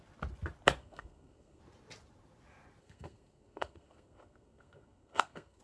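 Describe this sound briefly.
V-Force Grillz paintball mask being handled and reassembled on a tabletop: irregular clicks, snaps and knocks of its plastic frame and lens.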